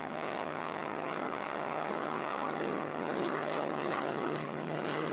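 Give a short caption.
Steady jet engine noise from a Sukhoi Su-35 fighter's twin afterburning turbofans as it manoeuvres in flight.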